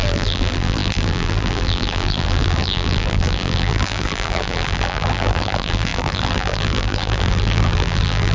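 Wind rumbling on the microphone over a low steady hum, with small birds chirping now and then. One sharp thump about three seconds in and a few light clicks.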